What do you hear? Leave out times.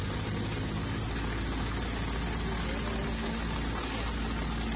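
Viking 130 aircraft engine, a Honda-based 1.5-litre four-cylinder, idling steadily with its cowling off.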